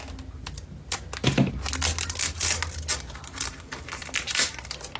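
Crinkling and scattered clicking of a foil Pokémon booster pack wrapper being handled, with one sharper click late on.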